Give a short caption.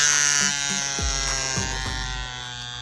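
Mast Fold 2 pen tattoo machine running with a needle cartridge fitted, its motor giving a steady electric buzz. As the voltage is stepped down from 12 volts.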